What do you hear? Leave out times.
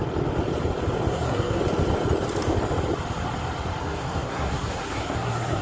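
Vehicle engine and road noise heard from inside a moving cab: a steady low drone.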